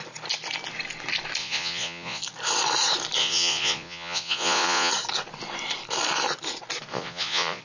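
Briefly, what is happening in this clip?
A person slurping instant ramen noodles close to the microphone, several times, with chewing and wet mouth clicks in between.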